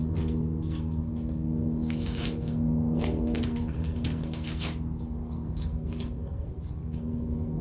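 Paper tea-bag wrapper being opened and crinkled in short rustling bursts, over a low steady hum.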